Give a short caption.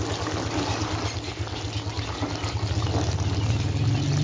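Chicken aloo gobi curry bubbling in an aluminium pot as a wooden spoon stirs it, with a few light knocks of the spoon, over the steady low rumble of the gas burner.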